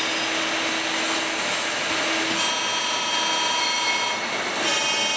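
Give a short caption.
Servo-electric CNC press brake running: a steady machine hiss and hum, with whining motor tones that come and go in short spells as the servo-driven backgauge moves.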